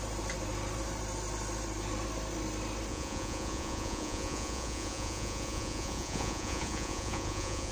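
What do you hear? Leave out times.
JCB 3DX backhoe loader's diesel engine running steadily.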